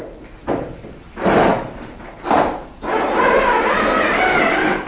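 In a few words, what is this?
cordless drill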